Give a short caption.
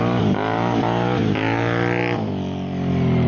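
2009 Can-Am Renegade 800R's V-twin engine revving up and down repeatedly as the ATV rides past.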